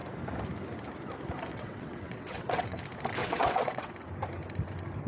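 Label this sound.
bicycle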